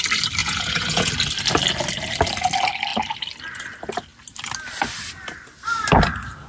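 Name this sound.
water pouring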